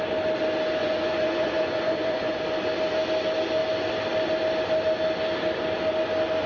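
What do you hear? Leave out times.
Jet airliner engines running steadily.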